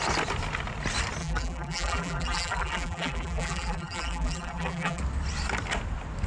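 Radio-controlled rally car knocking and rattling over rough, rutted dirt, with irregular clicks and knocks over a steady low rumble: its low body and bumper strike the bumps because ground clearance is poor.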